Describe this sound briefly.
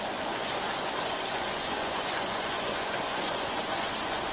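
Steady rain falling as an even hiss, with a few single louder drop hits now and then.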